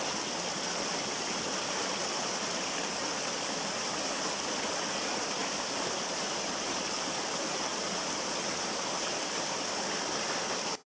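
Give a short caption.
Small waterfall pouring over a rock ledge into a pool: a steady rush and splash of falling water.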